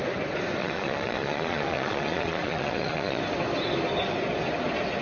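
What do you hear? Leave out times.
Steady crowd babble in a large hall, with a model diesel locomotive running on the layout.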